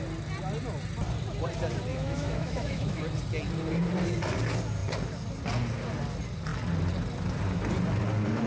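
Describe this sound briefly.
Rally car engine accelerating hard, its note climbing and dropping back through gear changes in repeated runs.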